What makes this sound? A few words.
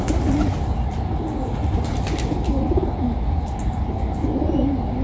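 corella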